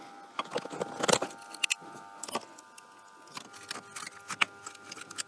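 Glued plastic housing of a smart plug being pried apart while the plug is clamped in a metal vise: scattered small clicks and cracks as the glued seam gives, the loudest about a second in and just before the end.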